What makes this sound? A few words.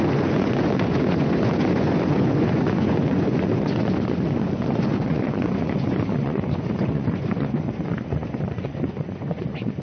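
wind tunnel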